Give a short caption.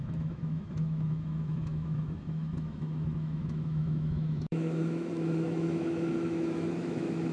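Engine of a rice combine harvester running steadily.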